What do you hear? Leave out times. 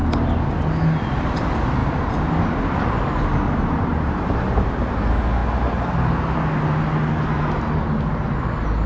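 Road traffic.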